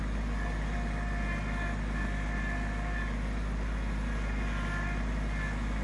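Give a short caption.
Small engine of a motorized cart running steadily as it drives along, with a constant low hum and a higher whine that comes and goes.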